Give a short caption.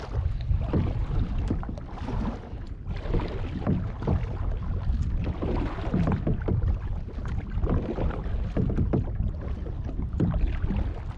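Kayak paddle strokes splashing and water lapping against a sit-on-top kayak's hull, over a steady low rumble of wind on the microphone.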